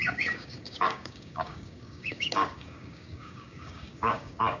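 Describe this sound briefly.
Domestic geese calling in short honks and cackles, in clusters through the clip, with wet clicking of their bills dabbling in a watermelon rind.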